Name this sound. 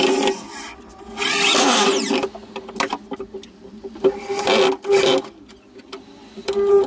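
electric drill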